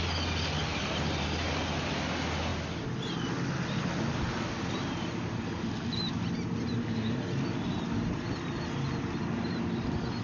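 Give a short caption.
Engines of a large sportfishing yacht running at speed through rough inlet water.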